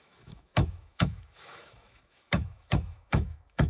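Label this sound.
wood chopping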